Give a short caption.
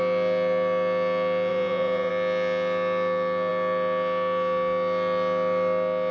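Federal Signal Thunderbolt 1000T outdoor warning siren sounding its steady alert.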